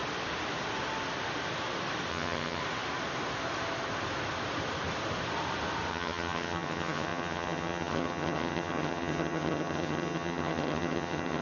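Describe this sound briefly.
Heavy rain pouring steadily on the station and tracks.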